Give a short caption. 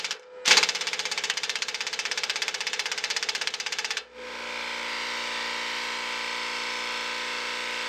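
Pneumatic impact wrench set to 230 ft-lb at 100 psi, hammering on tightly torqued, rusted axle-bracket bolts of a disc harrow.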